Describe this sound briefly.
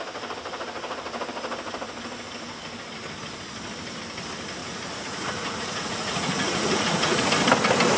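Narrow-gauge steam locomotive.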